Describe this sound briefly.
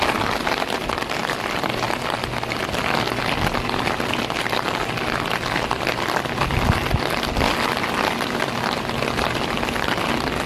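Steady rain pattering down, a dense even hiss of drops.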